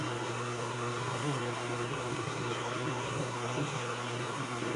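Steady low hum with an even hiss above it, unchanging and with no separate sounds: the constant background noise of the room.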